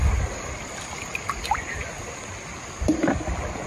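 Shallow stream water sloshing and splashing around someone wading and feeling through it by hand. A few faint short chirps come in the middle, and there is a sharper knock or splash about three seconds in.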